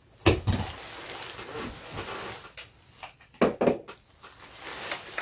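Thin plastic rain poncho crinkling and rustling in irregular crackles as the wearer bends and moves, a little noisy.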